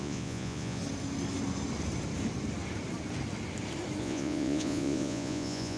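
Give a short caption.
Six-car ER9M electric multiple unit pulling into the platform.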